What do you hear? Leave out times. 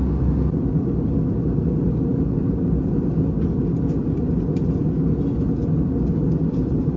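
Steady low rumble of an Airbus A320 in flight, engine and airflow noise heard inside the cabin.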